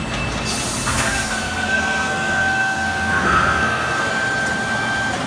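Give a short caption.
Motoman EA1900 welding robot arms and their RM500 positioner running on their servo drives.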